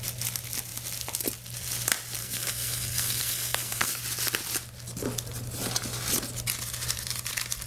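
Bubble wrap and plastic wrap crinkling and rustling as they are cut and pulled off a lightsaber hilt, then brown packing paper crumpling as it is unwrapped, with many small crackles, over a steady low hum.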